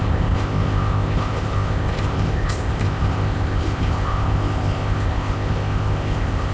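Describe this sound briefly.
Diesel-electric locomotive idling: a steady, heavy low rumble with a faint constant whine above it, unchanging throughout.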